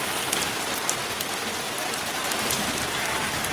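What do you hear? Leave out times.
Steady rain falling on wet concrete pavement, an even hiss with scattered small drop ticks.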